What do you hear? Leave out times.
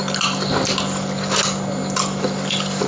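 A person chewing soft Turkish delight close to the microphone: wet mouth clicks and smacks scattered throughout, over a steady low hum.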